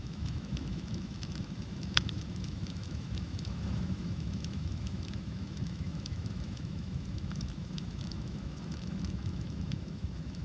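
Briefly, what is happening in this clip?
Campfire burning shoes on a shoe rack: a steady low rush of flames with scattered crackles and pops.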